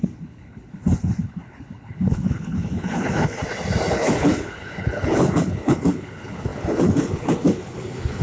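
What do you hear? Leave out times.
KRL Commuter Line electric multiple-unit train approaching and passing close by, its wheels clattering over the rail joints in a repeating rhythm.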